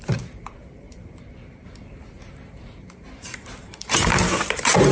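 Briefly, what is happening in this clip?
Cat pawing at a plastic food tub on a tabletop.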